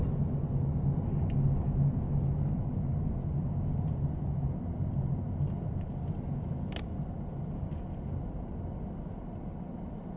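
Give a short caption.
Car engine and tyre noise heard from inside the cabin while driving slowly.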